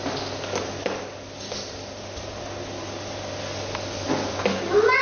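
A few light knocks and clicks over steady room noise with a low hum, and a voice briefly about four and a half seconds in.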